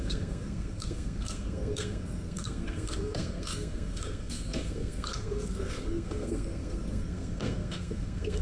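A person chewing tandoori chicken and biryani, with many small irregular wet clicks and smacks of the mouth.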